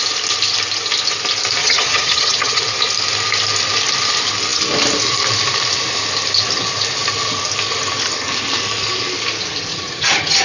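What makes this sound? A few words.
frying onions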